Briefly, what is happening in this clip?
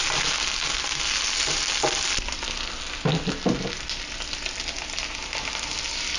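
Zucchini slices sizzling in a frying pan.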